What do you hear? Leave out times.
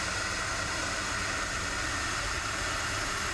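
Model jet turbine engine of a radio-controlled Aermacchi MB-339 scale jet running steadily in flight: a high whine over a constant rush of airflow, heard from inside the model's cockpit. The whine shifts slightly in pitch a few times as the throttle changes.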